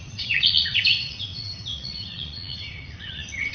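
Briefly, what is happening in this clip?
Birds chirping and singing in repeated bouts of quick chirps and trills, over a steady low rumble of outdoor background noise.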